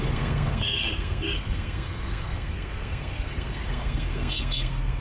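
Steady low rumble of road traffic, with background voices and two brief high-pitched sounds, about half a second in and near the end.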